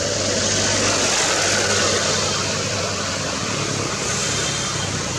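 A motor engine running with a steady low hum under a broad rushing noise, swelling to its loudest a second or two in and easing off a little after.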